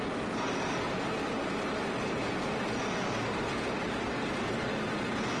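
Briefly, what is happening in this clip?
Metal-cutting machine tools running in a machine shop: a loud, steady mechanical din.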